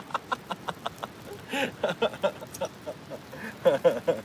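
A man laughing in short breathy bursts over the crackle and sizzle of Pacific saury fat dripping onto the charcoal of a shichirin grill, many quick sharp pops.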